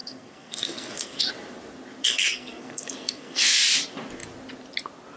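Small plastic sauce cups and their clear lids being handled: scattered light clicks and crinkles of thin plastic, with one short, sharp hiss about three and a half seconds in.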